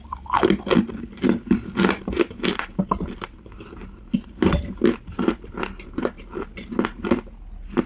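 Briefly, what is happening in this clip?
Lumps of dry clay being bitten and chewed.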